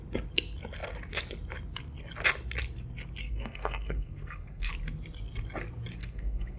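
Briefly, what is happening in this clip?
Close-miked chewing and wet mouth sounds of a person eating spaghetti in a creamy sauce, with many sharp little clicks throughout.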